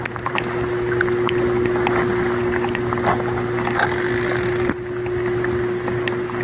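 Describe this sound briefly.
Small taps and clicks from a plastic fishing kayak and its gear over a steady low hum.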